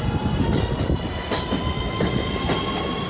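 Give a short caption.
Kawasaki R211A subway train pulling into a station and rolling slowly along the platform.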